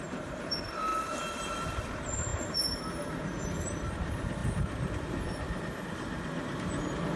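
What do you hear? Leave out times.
Tata SE 1613 lorry loaded with timber.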